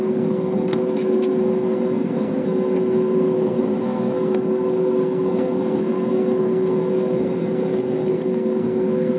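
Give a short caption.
Airliner cabin noise during taxi after landing: the jet engines at low power give a steady, unchanging hum, heard inside the cabin beside the engine.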